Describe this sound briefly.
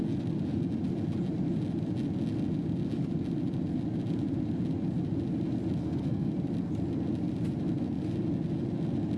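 Steady cabin noise inside a Boeing 777 airliner in flight: an even, deep rumble of the engines and the air rushing past the fuselage.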